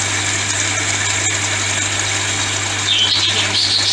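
Steady low hum with an even hiss: aquarium air pumps running and sponge filters bubbling.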